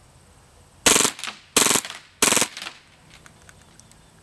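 KWA Scorpion (KZ.61) gas blowback airsoft machine pistol firing on full auto: three short bursts about two-thirds of a second apart, each a fast rattle of shots, followed by a few faint clicks.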